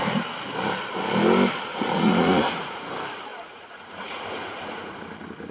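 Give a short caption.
Can-Am Renegade 800 ATV's V-twin engine revving while the quad churns through water, the pitch climbing and dropping over and over as the throttle is worked for water wheelies, with water splashing.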